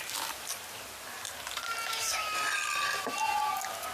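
A knife blade scraping and cutting kernels off a cooked corn cob onto a clay plate: soft scraping clicks. About halfway through comes a faint, drawn-out call, sliding slightly down in pitch.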